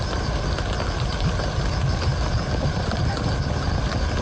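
Rain pattering on a tent: a steady, even patter with scattered drop taps over a low rumble.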